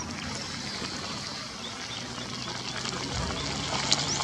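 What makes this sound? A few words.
engine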